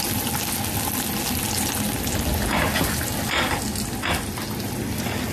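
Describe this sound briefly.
Breaded chicken pieces deep-frying in hot oil, a steady crackling sizzle that slowly dies down now that the gas is off.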